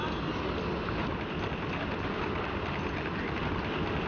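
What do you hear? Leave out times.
Handling noise from a handheld video camera carried low at the side while walking: a dense rustling with many small knocks and clicks.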